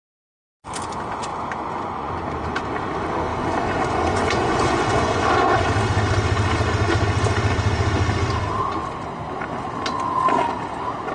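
After a second of silence, a small rear-engined Fiat 600-type car's engine runs with a steady low hum and stops about nine seconds in. A few short knocks sound over it, the loudest a clunk around the middle.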